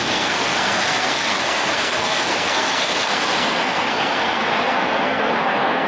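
Steady rushing noise of a Tohoku Shinkansen train approaching at high speed.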